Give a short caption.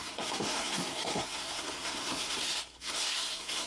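Plastic packing bag crinkling and rustling as a speaker-stand part is unwrapped from it, with a few short clicks mixed in.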